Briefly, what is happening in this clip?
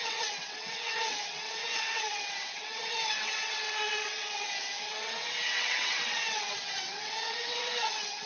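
Handheld electric planer shaving the edge of a wooden plank.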